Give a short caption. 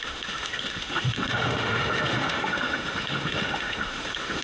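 Scuba regulator breathing heard underwater.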